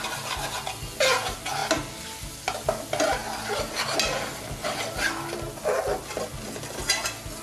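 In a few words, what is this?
stirring pan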